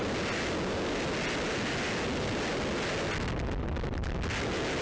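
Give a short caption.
Rushing air of a skydiving freefall buffeting the camera's microphone: loud, steady wind noise whose high hiss drops away and returns a few times.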